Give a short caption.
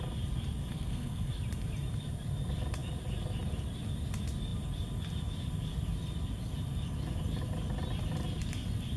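Small open wood fire crackling.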